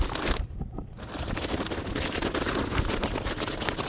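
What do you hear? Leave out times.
Nylon sleeping bag and inflatable pillow rustling and crinkling as they are rolled up and squeezed by hand.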